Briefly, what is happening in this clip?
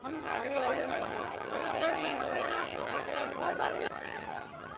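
Crowd chatter: many voices talking over one another at once, with no single voice standing out.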